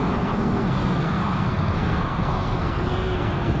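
2018 Kawasaki ZX-6R's inline-four engine running at speed on track, heard from the rider's seat under heavy wind rush on the microphone. The sound stays steady and loud throughout.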